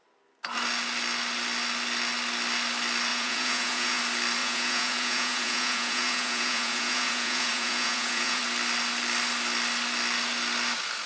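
Metal lathe switched on about half a second in, its motor and spindle running with a steady hum and whirr while a light facing skim is taken across a chuck backplate. Near the end the motor is switched off and the sound fades as the spindle runs down.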